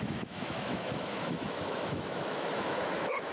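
A steady rushing noise, like wind on the microphone, with a brief yelp-like animal call about three seconds in.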